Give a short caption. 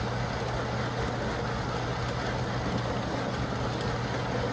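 Motor-driven compost trommel running steadily: a constant low hum under a dense, even noise as compost tumbles through the rotating wire-mesh screen drum.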